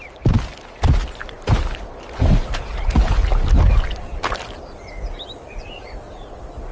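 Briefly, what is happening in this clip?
Sound-designed thunderstorm ambience.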